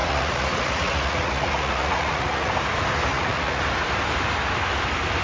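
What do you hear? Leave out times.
Highway traffic crossing an overpass: a steady rumble of car and truck tyres and engines.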